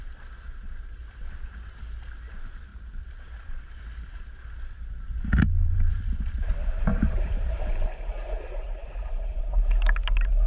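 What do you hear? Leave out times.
Pool water sloshing and gurgling around the camera as a swimmer passes, over a steady low rumble.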